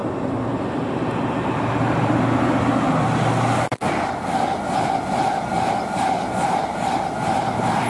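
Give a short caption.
Express passenger trains passing a station platform at speed: a steady rumble of wheels on rail that grows louder.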